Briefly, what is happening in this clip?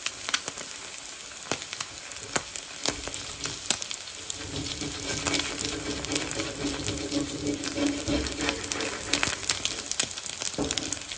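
Food frying in a Lodge cast iron skillet: a steady sizzle with scattered pops and crackles.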